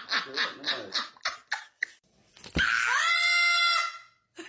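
A woman laughing hard in quick rhythmic bursts that fade out over about two seconds. About two and a half seconds in, a loud, piercing parrot screech begins and holds steady for about a second and a half.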